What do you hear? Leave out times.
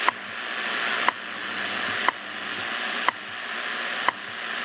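Hallicrafters S-38D tube shortwave receiver playing through its speaker while tuned across the band: static and hiss with whistling tones.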